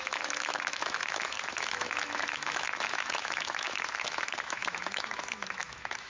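Audience applauding with dense clapping that thins out and fades away over the last second or so.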